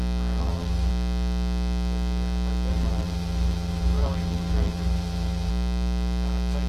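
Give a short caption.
Steady, loud 60 Hz mains hum with its string of overtones, induced into the recording by powering the camera from its AC adapter: a ground-loop fault in the audio.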